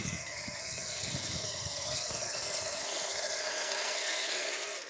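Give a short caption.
Twin Traxxas Titan 380 electric motors and geartrain of a Kyosho Blizzard radio-controlled tracked snow vehicle whining like a drill as it drives and plows snow with its blade.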